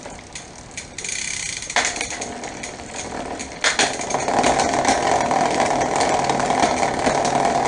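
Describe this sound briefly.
Bicycle drivetrain turning in a repair stand: the chain runs over an 11-32 rear cassette through a SRAM short-cage rear derailleur with a steady rattling whir, and several sharp clicks come as the gears are shifted. The chain is slow to shift down off the largest cog and takes a couple of shifts to come down, a shifting fault left after a longer B-adjustment screw was fitted to clear the larger cog.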